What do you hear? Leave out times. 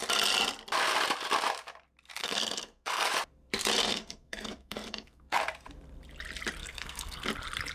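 Drink-making and packing sounds.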